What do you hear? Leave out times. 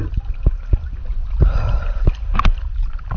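Muffled underwater sound of water and gurgling bubbles against the microphone, with a constant low rumble. Several loud sudden knocks and bubbly rushes break through.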